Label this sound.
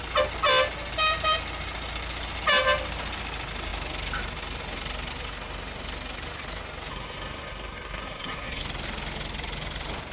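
truck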